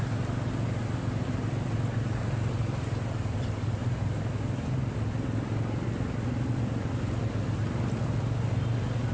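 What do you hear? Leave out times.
Steady low rumble of vehicle engines in slow traffic moving through a flooded road, with a constant wash of water churned up around the tyres.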